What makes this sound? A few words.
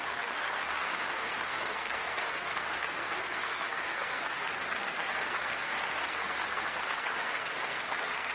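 audience applause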